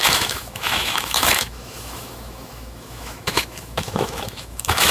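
A Dum Dums lollipop wrapper being crinkled and torn off by hand, in several short rustling bursts, the loudest at the start and near the end.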